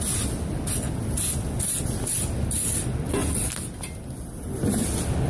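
Street noise: a steady low rumble of traffic under a run of short, hissy rustles, about two a second, with a brief lull near the end.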